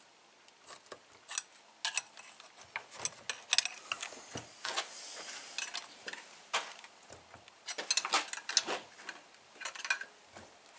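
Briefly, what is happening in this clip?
Irregular metal clinks, taps and scraping of hand tools against a motorcycle engine crankcase as its two halves are gently prised apart.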